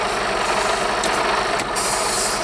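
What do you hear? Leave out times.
Compressed air hissing steadily from the yellow service-brake hose coupling as it is pushed onto the semi-trailer's connector, because the coupling's rubber seals are old and leak air.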